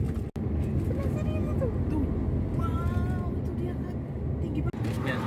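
Steady low road and engine rumble inside a moving car's cabin, with faint voices in the background. The sound drops out for an instant about half a second in and again near the end.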